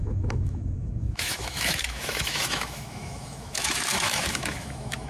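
Low rumble inside a car cabin, with two short bursts of rustling handling noise, one about one and a half seconds in and another about four seconds in.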